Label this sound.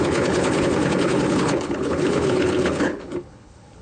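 sewing machine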